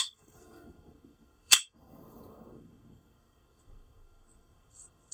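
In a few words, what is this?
solenoid lock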